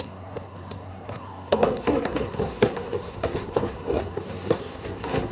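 Thick almond paste being hand-stirred in a stainless steel bowl, with repeated irregular scraping and knocking strokes of the utensil against the bowl starting a little under two seconds in.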